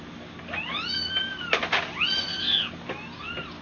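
A baby squealing: three high-pitched, drawn-out calls that rise and fall, with a couple of sharp plastic clacks from the walker's tray toys between the first and second.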